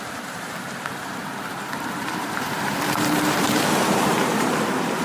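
A car passing close by on a wet road: the hiss of its tyres through the water swells, peaks about two thirds of the way in and fades away. A single sharp click sounds just before the peak.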